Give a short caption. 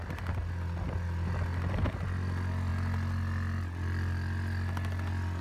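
Side-by-side utility vehicle's engine running steadily as it drives over a rough grassy field, with scattered knocks and rattles from the bumps.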